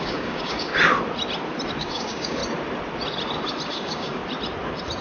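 Small birds chirping in quick repeated bursts over the steady rush of flowing river water. About half a second in, one loud, sharp call sweeps quickly downward in pitch.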